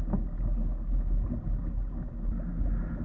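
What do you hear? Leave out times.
Kayak under way on the water, a steady rush of water and wind with a heavy low rumble of wind buffeting the microphone.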